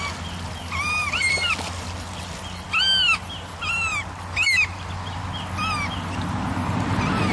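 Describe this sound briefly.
Variable oystercatchers giving short piping calls again and again over waves washing across rocks.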